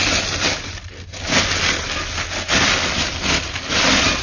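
Clear plastic wrapping crinkling and rustling as hands pull it off a plate, in several surges with a short lull about a second in.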